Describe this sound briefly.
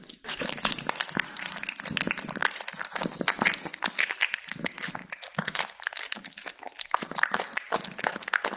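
A kitten chewing and tearing raw chicken.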